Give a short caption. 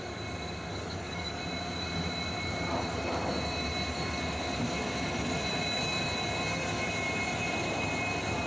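Indian Railways WDP-4D two-stroke diesel locomotive passing slowly past a platform, engine running with a dense rumble and steady high-pitched wheel squeal.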